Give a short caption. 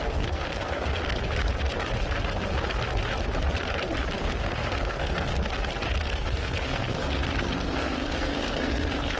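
Steady wind rush buffeting the microphone on a moving vehicle at highway speed, over road and engine noise.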